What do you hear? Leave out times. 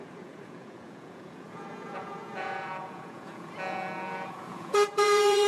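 Vehicle horns honking repeatedly from a slow convoy of a van and lorries, in a mix of short toots and longer blasts.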